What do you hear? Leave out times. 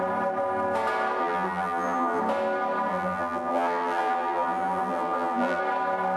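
Full peal of ten bronze church bells cast by Otto in 1951, tuned from F sharp up to high C sharp, all swinging and ringing together, heard close up in the bell chamber.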